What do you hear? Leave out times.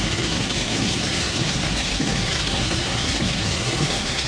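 Heavy rain beating on a car's roof and windshield, heard from inside the cabin as it drives on a wet road.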